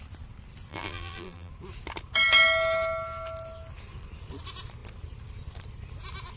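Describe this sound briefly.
Goat bleating several times in short, wavering calls.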